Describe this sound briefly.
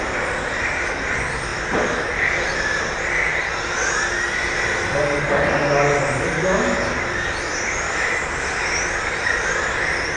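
Several electric RC racing cars of the 17.5-turn brushless class running laps: a continuous high motor whine with repeated rising whines as cars accelerate out of corners, and a few short clicks.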